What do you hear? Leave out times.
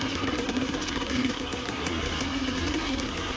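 Dirt bike engine running on a wooded trail ride, its revs shifting up and down with the throttle.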